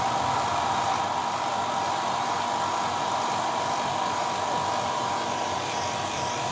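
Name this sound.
electric motor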